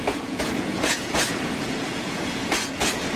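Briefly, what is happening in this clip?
Freight train of railway tank wagons rolling past close by, the wheels clacking over rail joints in irregular clusters of clicks.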